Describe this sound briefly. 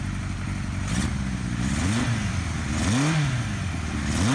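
1975 Kawasaki Z1 900's freshly rebuilt air-cooled inline-four engine running.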